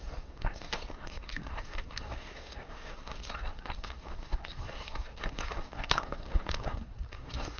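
Close-miked hand mixing of basmati rice with mutton liver curry and fried onion strands, a dense run of sharp wet clicks and crackles, with a big handful of the mixture being taken into the mouth and chewed near the end.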